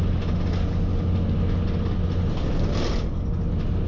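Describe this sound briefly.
Bus engine running steadily with a low hum.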